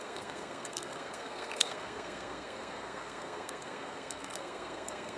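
A toddler eating by hand: a few faint small clicks, the sharpest about one and a half seconds in, over a steady hiss.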